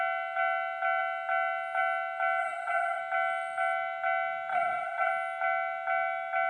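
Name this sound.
crossing bell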